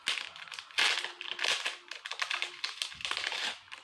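Thin clear plastic packaging crinkling and crackling as it is handled, in irregular bursts that are loudest about a second in.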